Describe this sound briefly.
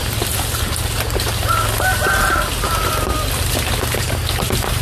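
Scattered sharp taps and knocks.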